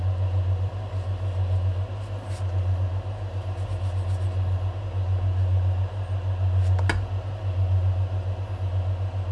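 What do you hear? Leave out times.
Pancakes cooking in a frying pan on an induction hob.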